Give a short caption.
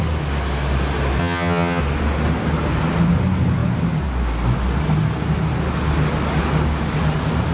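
A riverboat's motor running steadily, with water churning and rushing past the hull and wind on the microphone.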